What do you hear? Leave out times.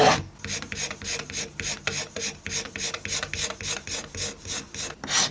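Hand tools shaping the sides of an ebony violin fingerboard to follow the neck.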